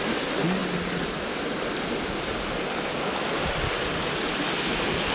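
Sea surf washing against the rocks of a jetty: a steady rushing noise, with wind on the microphone.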